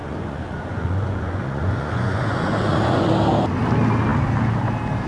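Steady low outdoor rumble with a faint hum, a little louder in the middle, and a sudden change in the background noise about two-thirds of the way in.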